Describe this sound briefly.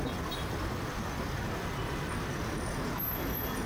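Riding a motorbike through city traffic: a steady rumble of engine and road noise.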